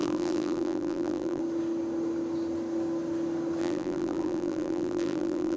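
Lift car travelling between floors, heard from inside the car: a steady, even hum, with a faint click about three and a half seconds in.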